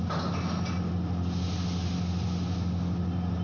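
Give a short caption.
Steady, loud electric motor hum of a commercial kitchen fan.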